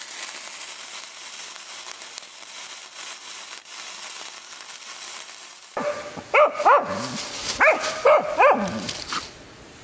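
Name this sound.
fuse, dog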